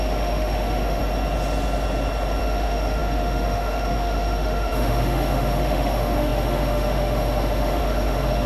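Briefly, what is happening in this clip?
EMD SD70ACe diesel-electric locomotive's V16 two-stroke diesel running steadily at high idle, a deep rumble under several steady tones.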